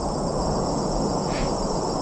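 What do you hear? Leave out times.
Steady, high-pitched, pulsing insect chorus of crickets.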